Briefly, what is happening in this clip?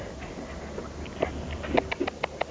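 Border collie puppies at play.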